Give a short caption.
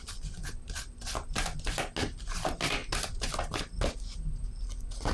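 A deck of tarot cards being shuffled by hand: a long run of quick card clicks and slaps, with a few brief pauses.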